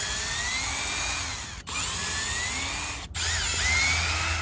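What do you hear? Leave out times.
Cordless drill/driver backing out the bolts that hold the mounting bracket onto an ARB twin air compressor. Its motor whine rises and falls in pitch over four runs, with short stops between them.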